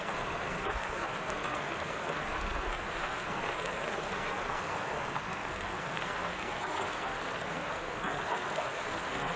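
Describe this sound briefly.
Shallow woodland brook rippling over stones, a steady even rush of running water.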